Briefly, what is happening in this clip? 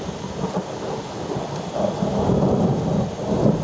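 Thunder.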